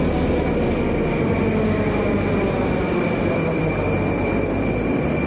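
Metro train standing at the platform, giving out a steady loud hum with an even high whine over it.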